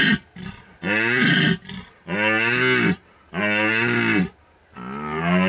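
Red deer stag roaring in the rut: a run of five deep roars, each about a second long, with short breaths between them.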